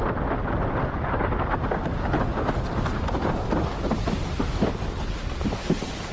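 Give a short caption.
Wind buffeting a GoPro's microphone while a slalom windsurf board planes fast over choppy water, a loud steady rush.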